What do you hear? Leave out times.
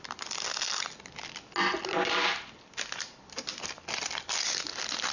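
Clear plastic wrapper of a trading card being torn open and crinkled as the card is worked out of it, in several irregular rustling bursts.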